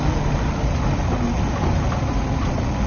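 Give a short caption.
Diesel forklift engine running steadily while its extended forks are worked under a container.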